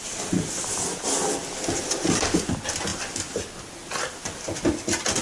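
Tricolor corgi puppy snuffling and scuffling, with irregular small noises and a quick run of clicks near the end.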